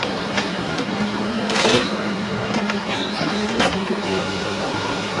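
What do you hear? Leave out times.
A machine starts up abruptly, running with a steady hum and hiss.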